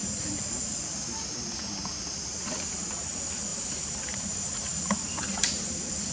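Steady high-pitched insect chorus, like crickets or cicadas, with two brief clicks a little past halfway.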